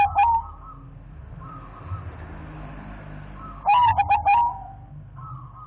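Zebra dove (perkutut) singing: two loud phrases of quick, choppy cooing notes about four seconds apart, with fainter coos between them.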